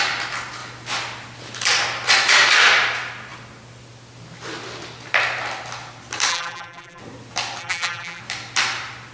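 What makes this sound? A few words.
paper scratching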